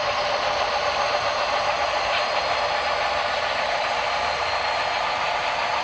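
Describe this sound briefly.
Model diesel locomotives running over a model truss bridge.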